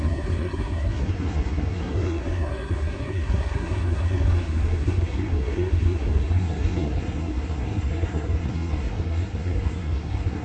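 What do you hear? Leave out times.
Freight cars of a mixed freight train rolling past with a steady low rumble.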